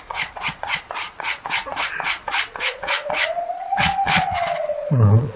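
Sandpaper wrapped on a stick rubbing back and forth on a rubber bicycle inner tube, in quick regular strokes about five a second that thin out past halfway. It is roughening the rubber around the puncture so the patch glue will hold.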